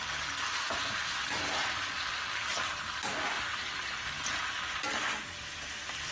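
Cabbage and squid sizzling in a frying pan as a wooden spatula stirs and turns them, with several sharp knocks of the spatula against the pan over a steady frying hiss.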